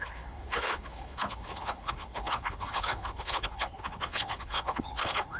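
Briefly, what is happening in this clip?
Spanner working the nut on a steel battery hold-down clamp: a run of irregular metal clicks and clinks as the new battery is clamped down.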